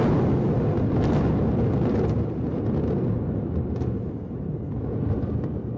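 Rumble of high-rise concrete twin towers collapsing in an explosive demolition: a long, dense roar, loudest at the start and slowly fading, with a few sharp cracks about a second in and again near four seconds.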